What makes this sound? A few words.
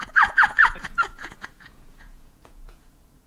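laughter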